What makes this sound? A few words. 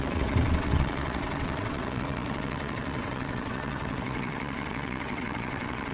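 truck engine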